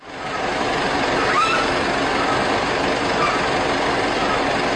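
Steady rumble of stopped vehicles' engines idling, with one short, high, rising squeak about one and a half seconds in.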